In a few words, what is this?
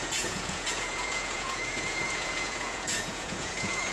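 freight train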